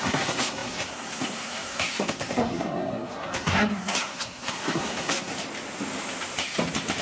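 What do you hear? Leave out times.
Rotary Doy-pack pouch filling and capping machine running: a continuous clatter of clacks and knocks from its indexing turret and pneumatic actuators, with short hisses of air.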